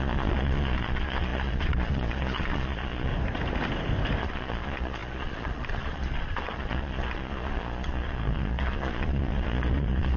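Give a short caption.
Mountain bike riding fast down a dirt and rock trail: wind rushing over the microphone and the low rumble of knobby tyres on the ground, with scattered clicks and rattles as the bike hits rocks and roots.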